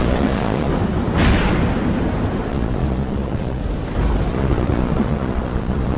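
Thunderstorm: a sharp thunderclap right at the start and another about one and a half seconds in, each fading into rolling rumble, over a steady hiss of rain.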